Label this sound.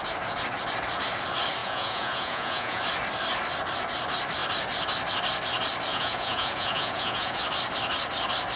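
sharpening stone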